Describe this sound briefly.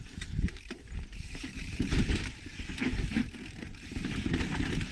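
Yeti SB150 full-suspension mountain bike descending a rocky dirt trail: tyres rolling over rock and dirt, with frequent knocks and rattles from the bike over the rough ground, and a steady rush of wind on the microphone.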